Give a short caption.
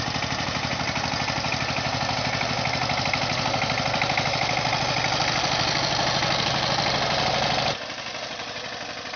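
Single-cylinder diesel engine of a two-wheel power tiller running steadily under load as it ploughs through waterlogged paddy mud.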